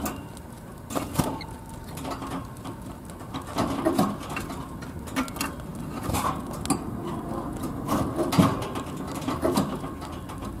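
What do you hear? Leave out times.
Lutino budgerigar making a run of light, irregular clicks and taps, its beak pecking and its feet stepping on the plastic dish and perch of its cage.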